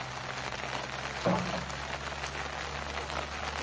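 Steady rain hiss over a low, steady hum, with a single thump about one and a half seconds in.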